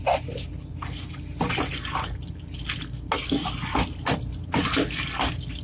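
A spatula mixing boiled macaroni with sauce in a pan: irregular wet squelches and scrapes against the pan.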